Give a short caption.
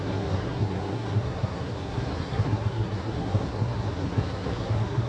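River rapids rushing steadily over rocks and boulders, close to the microphone.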